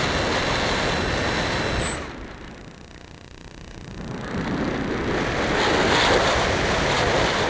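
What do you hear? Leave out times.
Electric motor and propeller of a 2-metre RC glider running at steady power, heard from a camera on board.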